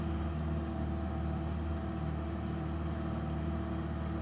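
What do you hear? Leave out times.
Engine of a jeep running steadily as it drives along a paved road, heard from on board, with a constant low hum and road noise.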